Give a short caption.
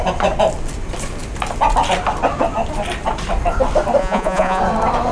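Aseel chickens clucking in several short runs of repeated clucks.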